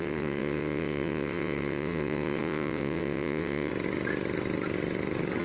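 Heavy diesel engine of construction machinery running steadily at an even pitch, with no strikes or bangs.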